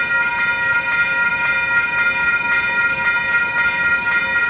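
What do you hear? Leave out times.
Railroad grade-crossing warning bell ringing continuously, its rapid, evenly repeated strikes blending into a steady ring.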